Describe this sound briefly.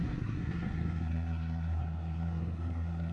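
25-horsepower tiller outboard motor running steadily at a low, even speed.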